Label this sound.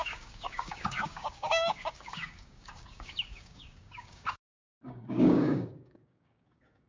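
animals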